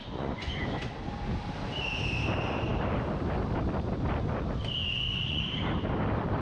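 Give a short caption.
Indoor rental go-kart driven hard, heard from on board: a steady, loud running rumble.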